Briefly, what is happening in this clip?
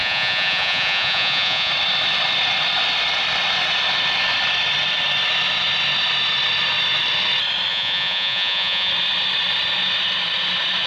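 HO-scale model diesel locomotives and freight cars running on the layout's track.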